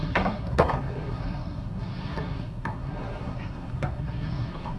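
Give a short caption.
Irregular plastic clicks and knocks as a 4-foot T8 LED tube is handled into a fluorescent fixture's end sockets and turned to seat its pins, over a low steady hum.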